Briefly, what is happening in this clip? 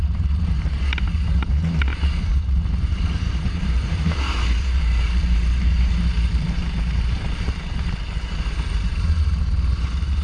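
Suzuki DR800S Big's large single-cylinder engine running steadily as the bike is ridden over a dirt motocross track.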